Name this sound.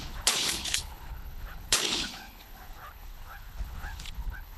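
shotgun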